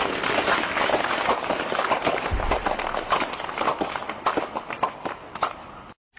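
Audience applauding: loud, dense clapping that gradually thins to scattered claps and then cuts off abruptly near the end.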